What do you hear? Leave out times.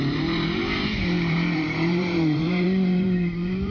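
Mark 2 Ford Escort rally car's engine revving hard, its pitch rising and falling several times as the car is driven.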